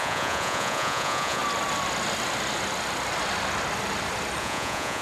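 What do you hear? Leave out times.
Heavy diesel trucks with semi-trailers driving slowly through a junction, engines running and tyres on the road, over steady road traffic noise.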